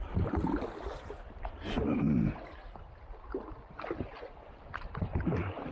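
Paddle strokes on a river from an inflatable boat: irregular splashes and dips of the paddle with sharp knocks, over running water. The loudest moment comes about one and a half seconds in.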